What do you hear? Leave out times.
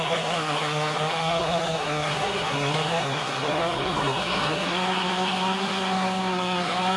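Several gasoline chainsaws running at once as carvers cut into wood sculptures, each saw's engine pitch rising and falling as the cuts are worked.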